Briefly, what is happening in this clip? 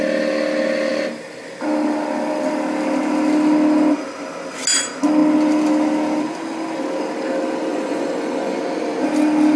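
A homemade aluminium robot arm's electric motors whining in stop-start runs of steady pitch as the arm moves.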